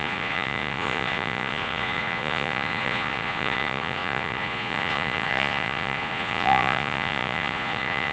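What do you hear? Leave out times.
Bus terminal ambience: a steady rumble of idling and slow-moving bus and car engines. A faint high beep repeats at short intervals throughout, like a vehicle's reversing alarm.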